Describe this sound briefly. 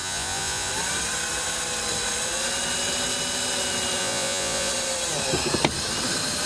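Cordless drill boring a hole through a UHMW plastic mounting plate and the dashboard for an antenna cable.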